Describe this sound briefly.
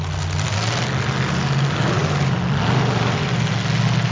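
Engines of stock pickup trucks in a demolition derby running steadily at idle.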